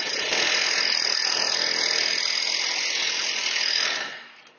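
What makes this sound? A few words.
air hammer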